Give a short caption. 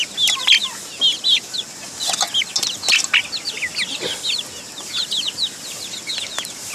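A flock of young chickens peeping and clucking in many short, high chirps as they peck at grain.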